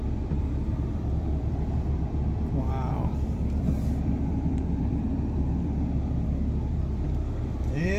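Steady low rumble of a pickup truck heard from inside its cabin while driving on a rain-soaked road, with a short vocal sound about two and a half seconds in.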